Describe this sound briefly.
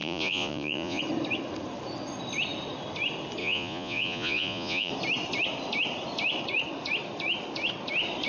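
Eurasian nuthatch calling loudly.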